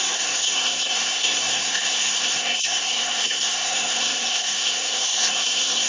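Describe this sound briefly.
A 14-inch bandsaw running steadily while its blade cuts a straight kerf into a board fed into it: an even, unbroken hiss of blade and cut, with a faint steady motor hum underneath.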